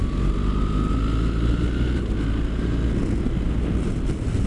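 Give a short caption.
BMW R1300 GS's 1300 cc boxer twin running on the move, under heavy wind rush over the bike-mounted microphone.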